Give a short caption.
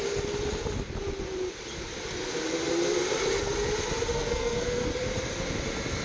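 Electric go-kart heard from on board.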